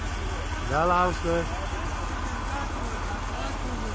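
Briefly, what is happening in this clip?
Military truck engine idling, a steady low rumble.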